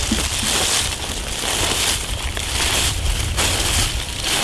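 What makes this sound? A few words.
footsteps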